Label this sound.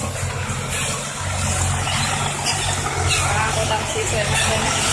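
dump truck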